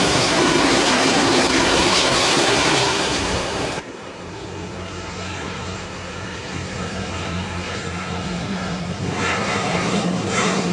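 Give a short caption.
An airliner's turbine engines running loud.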